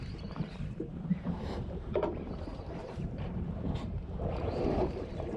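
Wind on the microphone and sea noise from a boat, with short high whirs of a fishing reel's drag giving line as a hooked fish pulls against the bent rod. There is a sharp click about two seconds in.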